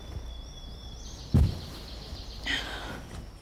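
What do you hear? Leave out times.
Birds chirping over a quiet room hum.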